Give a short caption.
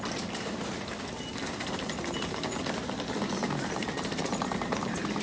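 Busy train station concourse ambience at the ticket gates: a steady hubbub of distant voices and footsteps, with a few short high beeps from the gates.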